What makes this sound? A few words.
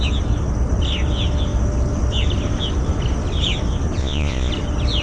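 birds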